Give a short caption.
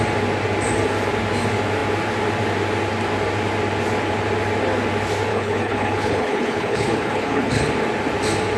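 Steady hum and fan noise from an induction cooktop heating a steel saucepan of simmering milk and barfi. A wooden spatula scrapes the pan now and then as the milk is stirred.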